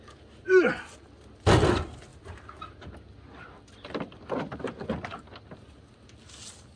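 A man grunts with effort while heaving a heavy round of firewood, and about one and a half seconds in it lands on the pickup's tailgate with a heavy thud. Further knocks and strained grunts follow as he shoves the log into the truck bed.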